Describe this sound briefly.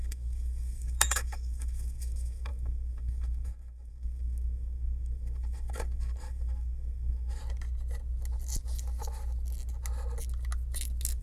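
Scattered small clicks and scrapes of a plastic pry tool and gloved fingers against an iPhone 7's aluminium frame and battery as the battery is pried free of its old adhesive, over a steady low hum.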